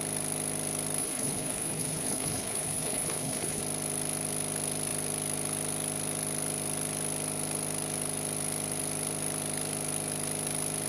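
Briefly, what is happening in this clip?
Electric arc welding on a steel truck frame.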